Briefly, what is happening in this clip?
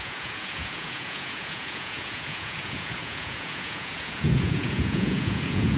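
Heavy rain pouring down steadily.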